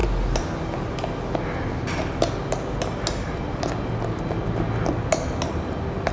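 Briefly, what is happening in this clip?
Metal spoon clinking and scraping against a small stainless-steel strainer as blended pandan leaf pulp is pressed to squeeze out its green juice.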